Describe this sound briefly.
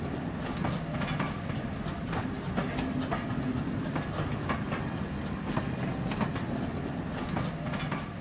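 Railway passenger carriages rolling past, wheels clicking over the rail joints in a steady repeating pattern.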